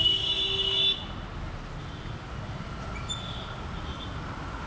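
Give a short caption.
Busy street traffic of motorbikes and cars, a steady low rumble, with short horn beeps.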